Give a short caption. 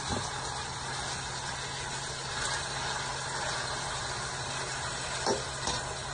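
Chunks of raw chicken breast sizzling in hot oil in a stainless steel frying pan, a steady hiss, with a few sharp clinks of a metal spatula against the pan.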